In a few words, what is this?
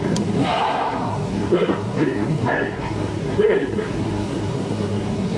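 voice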